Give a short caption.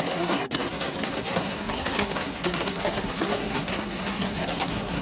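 Steady rain on a moving car, pattering on the body and windscreen, with wet-road tyre noise.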